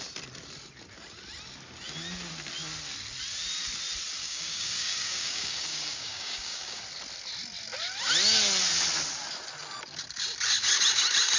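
Electric motor and propeller of an E-flite Turbo Timber RC plane taxiing on grass, its pitch rising and falling with short bursts of throttle, the biggest about eight seconds in. It grows louder and noisier near the end as the plane comes up close.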